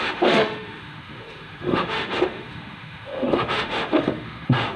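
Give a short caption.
Kitchen knife cutting raw pork into small pieces on a cutting board: irregular sharp knocks of the blade on the board, with rasping, scraping strokes between them.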